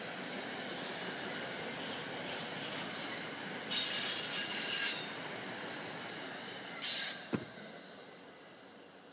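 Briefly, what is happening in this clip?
SEPTA Silver Liner IV electric multiple-unit train rolling past on the rails and pulling away.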